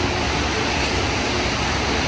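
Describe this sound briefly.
Steady hiss of falling rain, mixed with the swish of car tyres on the wet road below.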